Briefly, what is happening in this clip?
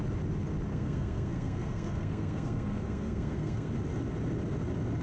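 Boeing 777-200ER's Rolls-Royce Trent 892 turbofans at takeoff thrust, heard inside the cabin over the wing.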